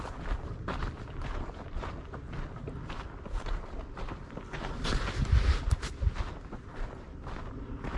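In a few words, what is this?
footsteps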